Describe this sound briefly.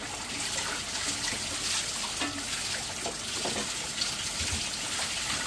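Water running steadily.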